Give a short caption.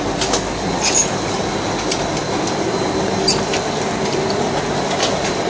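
Rock wool sandwich panel production line running: steel sheet travelling over conveyor and guide rollers, a steady mechanical rumble.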